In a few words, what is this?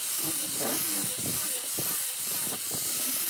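power sander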